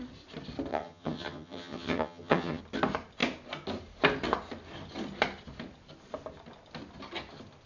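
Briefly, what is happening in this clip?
Wooden shelves of a slot-together tiered display stand being handled and fitted into place.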